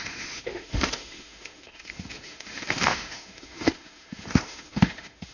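Packing tape on a cardboard carton slit with a utility knife and the cardboard flaps pulled open: rustling and crackling of tape and cardboard, with several sharp knocks as the box is handled.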